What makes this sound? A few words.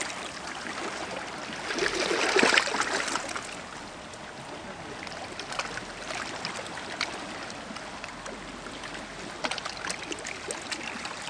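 lake waves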